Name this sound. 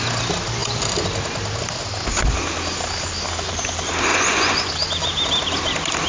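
bird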